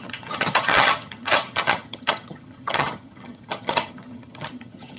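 Hard plastic parts of a Dyson Ball Animal 2 vacuum clicking and knocking as an attachment is pushed and wiggled onto it, lining up its tabs: a series of irregular sharp clicks, the loudest about a second in, again half a second later, and about three seconds in.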